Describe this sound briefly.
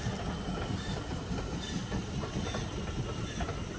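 Steam train.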